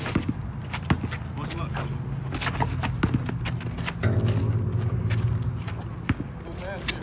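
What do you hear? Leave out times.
A basketball bouncing on an outdoor asphalt court, with players running, making sharp irregular thuds and footfalls throughout, over a low steady hum.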